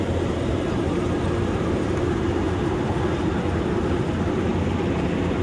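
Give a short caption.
Vögele Super 2100 tracked asphalt paver running steadily while it lays asphalt: a continuous loud diesel machine drone with a low, even hum.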